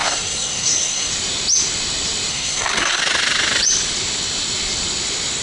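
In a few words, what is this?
chirps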